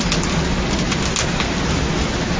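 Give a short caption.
Light rain pattering steadily.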